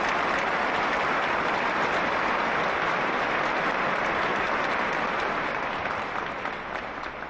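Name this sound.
crowd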